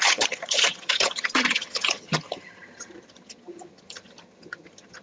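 Small plastic bags of diamond painting drills and beads being handled: a quick run of faint crinkles and clicks that stops about two and a half seconds in.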